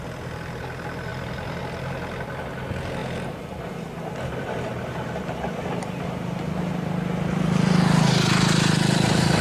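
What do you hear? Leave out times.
Motor vehicle engine passing on a dirt road.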